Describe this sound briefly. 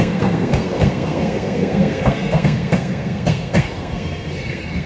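An EP07 electric locomotive and its train of passenger coaches passing close by.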